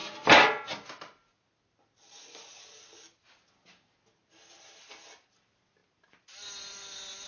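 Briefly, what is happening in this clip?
Electric jigsaw cutting an old laminated countertop, heard in several cut-together stretches.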